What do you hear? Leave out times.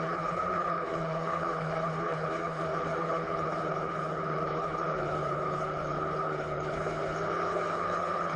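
Blade 350 QX quadcopter's electric motors and propellers whining steadily, recorded by the camera on the craft itself, the pitch wavering slightly as the throttle shifts.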